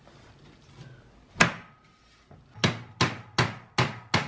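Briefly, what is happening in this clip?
Mallet blows knocking steel crossbeams into the uprights of a Gorilla Rack boltless shelving frame.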